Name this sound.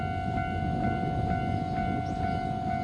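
level crossing bell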